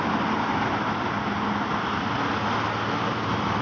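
Steady road traffic: a bus engine running as the coach moves off down the road, with the tyre and engine noise of passing cars.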